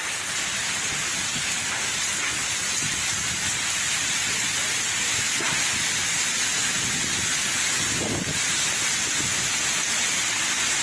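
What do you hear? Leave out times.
Heavy typhoon rain pouring steadily.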